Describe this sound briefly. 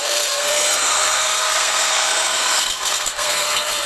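Corded angle grinder with a cutting disc running continuously as it cuts grooves into red clay bricks: a steady motor whine that wavers slightly in pitch as the load changes, over gritty cutting noise.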